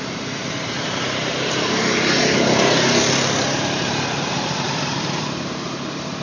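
An engine passing by, swelling to its loudest about two and a half seconds in and then fading away.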